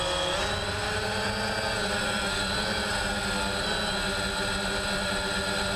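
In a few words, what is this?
drone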